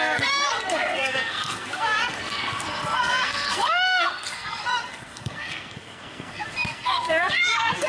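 Sideline and on-field voices at a youth soccer game, many overlapping high-pitched shouts and calls, with one loud drawn-out yell about three and a half seconds in. A few short dull thumps come through.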